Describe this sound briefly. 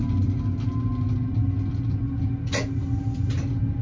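Diesel railcar (AKN VTA) running, heard inside: a steady low engine rumble with a faint whine slowly rising in pitch as it gathers speed.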